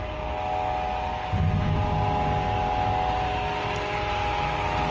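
A model Amtrak diesel locomotive's sound decoder blowing a long multi-note horn chord, held steady. About one and a half seconds in, the locomotive's diesel engine sound comes in beneath it.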